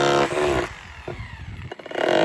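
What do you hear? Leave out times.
Dekton 2603B 1050 W rotary hammer in chisel mode, a pointed chisel bit hammering into a concrete slab.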